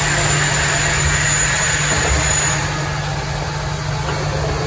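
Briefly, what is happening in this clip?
Large Norte Verticent VS2 vertical machining centre powered up, giving a steady machine hum with a low, even tone.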